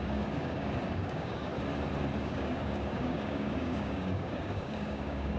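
Heavy rain falling on a moving car, mixed with steady road and engine noise, heard from inside the cabin.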